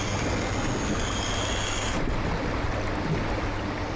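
Flowing river water, with a high, steady buzz that stops about two seconds in.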